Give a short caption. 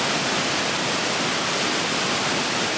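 A waterfall: water pouring and splashing in a loud, steady rush that does not change.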